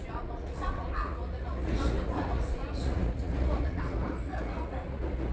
Beitou - in the MRT train
Beitou District, 西安街二段195號, 5 October 2012, 20:33